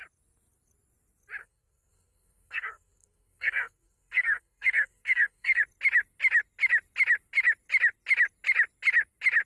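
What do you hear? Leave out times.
Female grey francolin calling.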